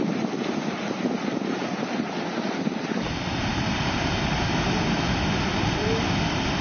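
Orkhon River water rushing over rocks, then, after a sudden cut about three seconds in, the fuller and deeper steady rush of the Ulaan Tsutgalan waterfall.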